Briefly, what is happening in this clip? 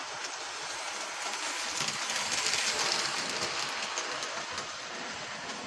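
Large-scale model train running on its track.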